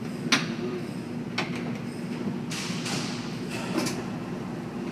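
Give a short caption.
Motorcycle tire being levered off a spoked wheel rim on a tire-changing machine.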